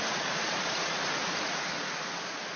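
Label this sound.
hiss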